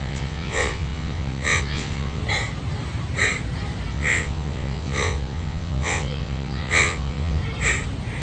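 A man breathing hard during exercise: short, forceful breaths, a little more than one a second and evenly spaced, over a steady low rumble.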